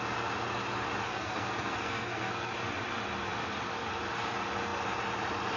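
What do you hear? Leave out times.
Bosch SilentMixx Pro countertop blender motor switched on and blending chopped fruit into juice.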